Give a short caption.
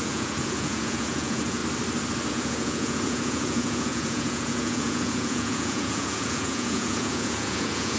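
Bottled-water production line running: conveyors and a high-speed sleeve labeling machine give a steady mechanical hum and hiss.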